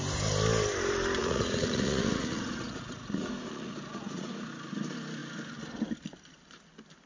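Dirt bike engine revving hard on a steep wall climb, its note wavering under load, then dying away over the next few seconds as the bike stalls out on the slope.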